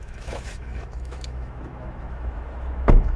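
Someone getting out of a car, with small clicks and rustles, then the car's driver's door shut about two and a half seconds in: one sharp thump, the loudest sound here. A steady low hum runs underneath.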